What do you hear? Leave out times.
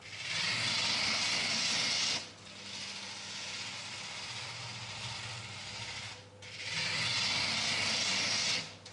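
Small geared DC drive motors of a block-built robot running as it is driven forward and backward by remote control.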